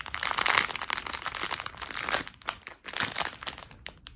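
Plastic packets of diamond-painting drills crinkling and crackling as a bundle of them is handled and turned over, busiest in the first two and a half seconds, then fainter.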